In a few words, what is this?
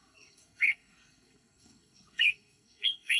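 bulbul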